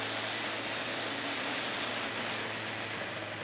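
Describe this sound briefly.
Motorcycle engine under way on the road.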